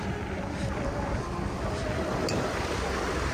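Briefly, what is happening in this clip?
Sea surf washing onto a sandy beach, swelling and ebbing, with wind buffeting the microphone.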